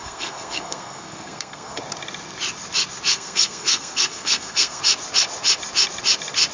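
Bee smoker bellows pumped in quick, even strokes, each one a breathy puff of air forced through the smoker to keep the fuel burning and push out smoke. The puffs are faint at first and from about two and a half seconds in come loud and regular, about three to four a second. A low bump at the very start and a single sharp click about one and a half seconds in.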